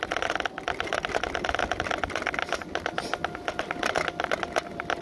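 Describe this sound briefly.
Scooter motor whining as it rides along.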